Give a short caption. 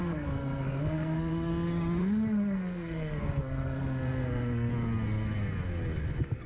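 Dirt bike engine revving up and down through the gears, pitch climbing and falling as the rider works the throttle.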